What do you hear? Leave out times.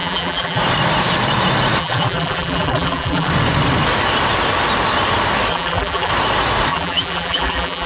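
Outdoor ambience with a small bird singing.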